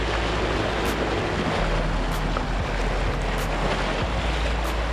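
Waves washing against a rocky shoreline, with wind on the microphone: a steady rushing noise throughout.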